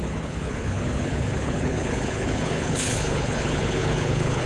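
Engine of a parked tour coach idling steadily, with one short hiss of released air about three seconds in.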